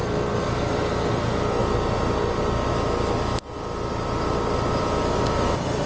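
Newly installed Trane XR13 4-ton heat pump outdoor unit running at first start-up in cooling mode, a steady hum of compressor and condenser fan. The sound breaks off sharply for a moment about three and a half seconds in, then comes back.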